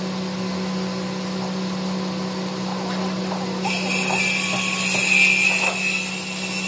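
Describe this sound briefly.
Electric power tools cutting and shaping doussie hardwood: a steady high-pitched whine with slightly wavering pitch, heard as several short clips joined by abrupt changes.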